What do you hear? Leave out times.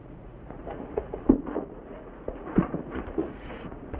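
Footsteps and door sounds in a small room: a string of short knocks and clicks.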